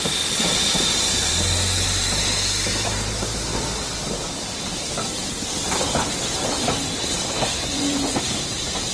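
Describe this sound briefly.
Steam locomotive with its train.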